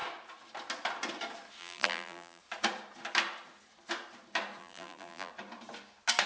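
A hand nut driver turning out a 5/16 screw from a furnace blower's sheet-metal housing: an irregular run of about a dozen metallic clinks and scrapes, the thin housing ringing briefly after each.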